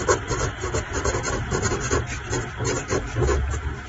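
Marker pen writing on paper: a run of faint, short strokes as a couple of words are written out.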